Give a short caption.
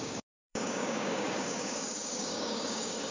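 Bell Boeing V-22 Osprey tiltrotor's rotors and turboshaft engines running, a steady loud hum with hiss, broken by three brief dead-silent gaps.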